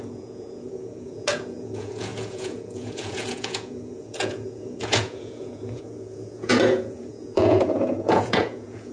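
Dried hibiscus crackling and rustling as it is scooped by hand from a plastic tub and dropped into a plastic cup, with scattered light clicks. A few sharper knocks come about six and a half and seven and a half seconds in.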